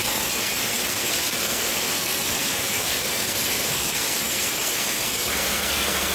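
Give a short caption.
Heavy monsoon rain pouring down steadily, a dense, even hiss of drops on foliage and standing water.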